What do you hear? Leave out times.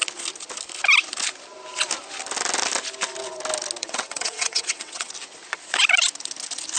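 A foundry sand mould being broken out to free a fresh cast iron casting. A screwdriver scrapes and pries at the packed sand, and hands crumble the clumps into a plastic tub, giving a steady run of small scrapes, crunches and clicks.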